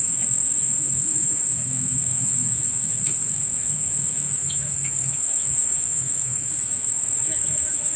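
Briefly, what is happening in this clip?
Insect chorus: a steady high-pitched trill.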